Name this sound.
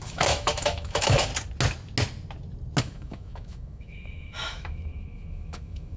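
door knocking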